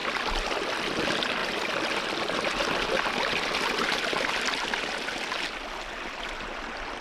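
Shallow creek running and trickling over rocks, a steady rushing hiss that turns quieter about five and a half seconds in.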